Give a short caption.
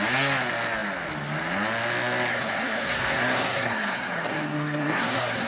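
Hangar 9 P-51 PTS radio-control model plane's engine running as it taxis on the ground. Its pitch swoops up and down over and over as the throttle is opened and closed.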